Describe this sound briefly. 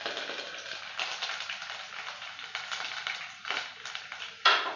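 Dried red chillies and green chillies frying in hot oil in an aluminium pot, sizzling with scattered crackles and pops.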